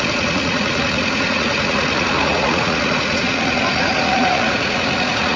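Motor grader's diesel engine idling steadily close by.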